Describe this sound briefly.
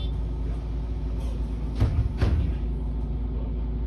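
Onboard sound of a MAN NL323 Lion's City city bus: steady low diesel engine drone.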